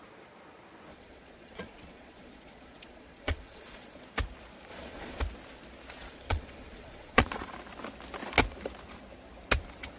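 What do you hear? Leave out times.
A hoe chopping into dry earth.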